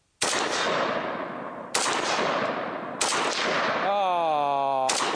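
Four rifle shots from an AR-style carbine, spaced about one to two seconds apart, each followed by a long echo rolling off across open ground. A drawn-out tone falling in pitch sounds between the third and fourth shots.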